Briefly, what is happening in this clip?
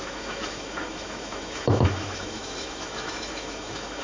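Metal spoon scraping and clinking against a bowl and a glass baking dish as toasted shredded kadayıf pastry is scooped and scattered, in a handful of short clattering bursts with quiet stretches between.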